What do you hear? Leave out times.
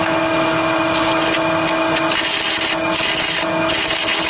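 Wire-feed arc welder laying short stitch and tack welds on a car's steel floor pan.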